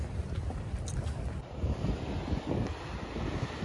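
Wind blowing across a phone's microphone in gusts, a low buffeting noise.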